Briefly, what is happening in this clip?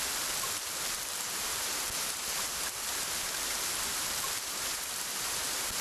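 Steady rain, an even hiss of falling drops with no breaks and no thunder.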